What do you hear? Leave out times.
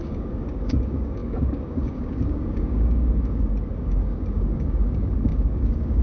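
Car road and engine noise heard from inside the cabin while driving.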